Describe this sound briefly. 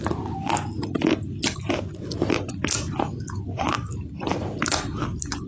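Close-miked biting and chewing of a dry, brittle white chalk-like bar.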